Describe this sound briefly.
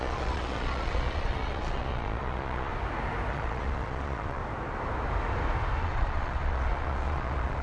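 Steady road and traffic noise of a car driving through city streets: low tyre and engine rumble with a hiss of traffic that swells now and then.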